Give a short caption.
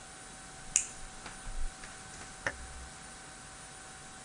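Tamiya rubber track links clicking as they are pressed together by hand: about five sharp clicks, irregularly spaced.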